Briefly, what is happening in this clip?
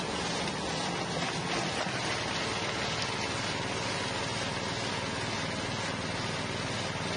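Small 6.5 hp petrol engine running steadily under load, driving a hammer-mill grinder that is grinding material as it pours out of the outlet chute.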